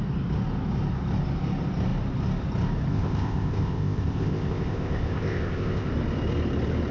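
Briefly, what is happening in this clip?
Farm diesel engine idling with a steady low rumble.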